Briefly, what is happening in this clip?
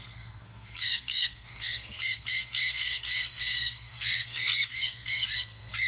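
Sun conures screeching: bursts of short, shrill calls fired off in rapid series again and again.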